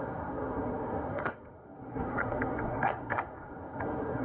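Spring-powered airsoft shotgun shots: three sharp snaps, the first and loudest a little over a second in, then two close together about a second and a half later.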